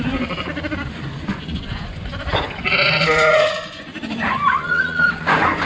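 Sheep bleating in a race while lambs are drafted off from the ewes, with a couple of longer calls a little past the middle, over a steady low rumble.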